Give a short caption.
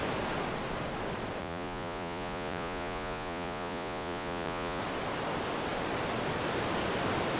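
Ocean surf breaking on a sandy beach.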